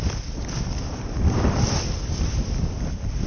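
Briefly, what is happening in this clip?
Wind buffeting the microphone of a GoPro-style action camera while skiing downhill, with the skis hissing and scraping through chopped-up powder snow.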